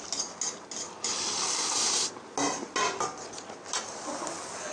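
Chopsticks clinking and scraping against a yellow aluminium ramen pot, with sharp clicks about two and a half, three and four seconds in. A slurp of instant ramen noodles lasting about a second comes a little over a second in.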